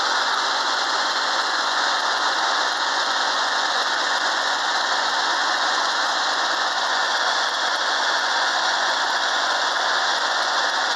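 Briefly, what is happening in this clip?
Ford 981 tractor engine running steadily, heard up close at the open Select-O-Speed transmission, with a loud steady high hiss over the engine's low note.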